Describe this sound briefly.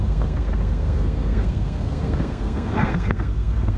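Sightseeing boat running steadily under way: a low, even engine drone mixed with wind buffeting the microphone and the wash of the sea.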